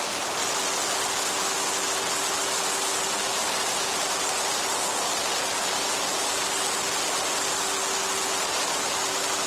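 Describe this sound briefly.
Electric motor and propeller of an FX-79 flying-wing model plane running at a steady throttle, heard as a constant hum over loud, even rushing airflow noise on the onboard camera.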